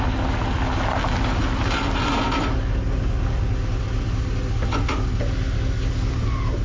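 A motor vehicle running, a steady low rumble with a constant hum, with a few brief knocks and rattles.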